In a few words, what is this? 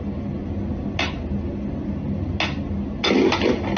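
metronome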